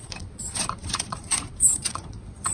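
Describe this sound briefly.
Dark-eyed juncos foraging in a wooden platform feeder of black sunflower seeds: scattered small clicks and high ticks as seeds are picked and shuffled.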